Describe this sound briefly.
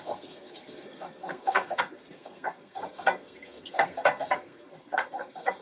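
Silicone whisk stirring brown sugar and cinnamon into melted butter in a nonstick frying pan.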